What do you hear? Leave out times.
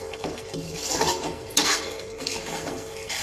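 Steel spatula stirring baby potatoes in thick spiced masala in a metal kadhai, with scraping strokes against the pan over a light frying sizzle.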